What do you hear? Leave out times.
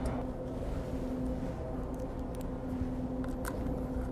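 A robot arm's side cover being handled and fitted into place.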